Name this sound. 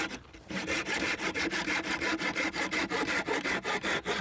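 hand saw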